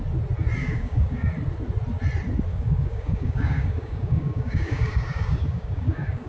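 Birds calling outdoors in short calls about once a second, with one longer, louder call about four and a half seconds in, over a constant low rumble.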